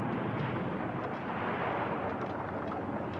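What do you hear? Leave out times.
Loud, continuous rumbling roar of a glacier face calving and collapsing into the sea, with churning water.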